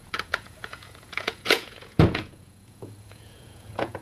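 Plastic parts of a modified Nerf Titan shoulder launcher being handled as a barrel attachment is picked up and fitted: a scatter of light clicks and knocks, with one louder thump about two seconds in.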